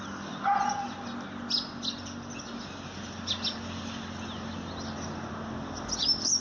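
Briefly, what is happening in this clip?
Purple sunbird singing.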